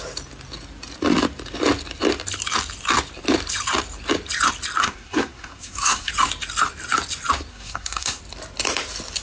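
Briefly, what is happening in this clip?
Hard clear ice being bitten and chewed close to the microphone.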